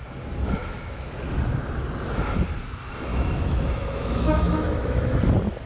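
Outdoor street noise with a heavy, uneven low rumble of wind on a body-worn camera's microphone as the wearer moves, and a few short tonal sounds about three and a half to five and a half seconds in.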